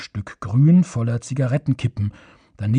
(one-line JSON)
{"title": "an der a 2 - lkw-parkplatz", "date": "2009-08-08 21:37:00", "description": "Produktion: Deutschlandradio Kultur/Norddeutscher Rundfunk 2009", "latitude": "52.22", "longitude": "11.05", "altitude": "182", "timezone": "Europe/Berlin"}